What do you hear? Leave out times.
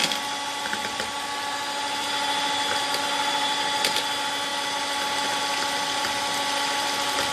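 Electric hand mixer running steadily at medium speed, its twin beaters whisking a thin cream-and-milk ice-cream base in a bowl, with a steady motor whine and a couple of brief clicks.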